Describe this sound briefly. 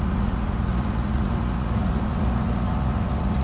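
1948 GMC Silversides PD3751 bus on the move, its Detroit Diesel 6-71 two-stroke diesel running steadily under way, heard from inside the cab together with road noise. A low drone.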